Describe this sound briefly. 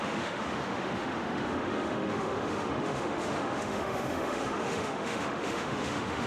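Freight train tank cars rolling past close by.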